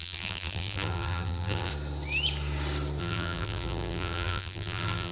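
Smouldering tinder bundle of dry pine needles and twigs in a fire pit, crackling and rustling in short spells as it heats toward flame, over a steady low hum.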